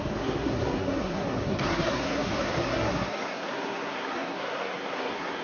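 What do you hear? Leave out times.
JNR Class EF81 electric locomotive standing at the platform with its equipment running: a loud steady mechanical hum and rush of air with a low rumble.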